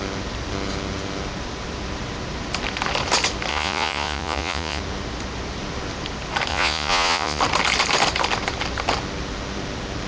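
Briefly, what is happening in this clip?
A Siamese cat at a bag of Doritos.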